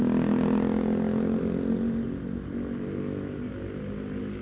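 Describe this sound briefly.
Motorcycle engine running as it rides along a busy road among cars and other motorbikes, with traffic noise throughout.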